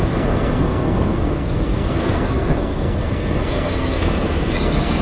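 KTM 250 Duke motorcycle riding along at road speed: a steady rush of wind over the microphone, with the single-cylinder engine running underneath.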